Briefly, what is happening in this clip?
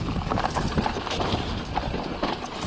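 Mountain bike riding a rough downhill dirt singletrack: a continuous jumble of rattles and knocks from the bike over bumps, with tyre noise on the dirt and tall grass swishing against the handlebars, and a few harder knocks.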